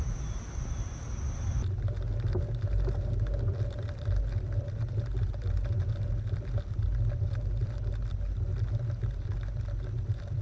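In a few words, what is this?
water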